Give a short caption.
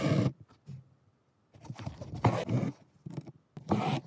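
Embroidery thread being drawn through taut cloth with a needle.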